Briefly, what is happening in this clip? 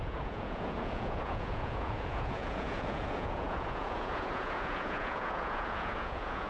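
Sea waves breaking on a sandy beach, a steady rushing surf that swells and eases, mixed with wind blowing on the microphone.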